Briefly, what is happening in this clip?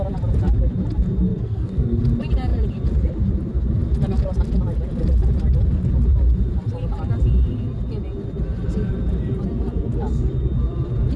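Road noise inside a moving car's cabin: a continuous low rumble of engine and tyres.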